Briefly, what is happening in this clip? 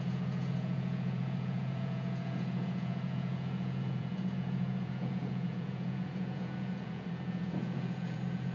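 Diesel railcar running under power, heard from on board.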